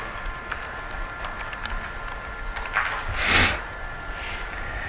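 Light keystrokes on a computer keyboard, scattered taps as a line of C code is typed and a compile command entered. A short hiss comes about three and a half seconds in, over a faint steady high hum.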